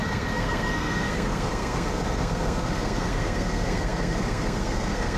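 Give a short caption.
Helicopter turbine and rotor heard from inside the cabin in flight.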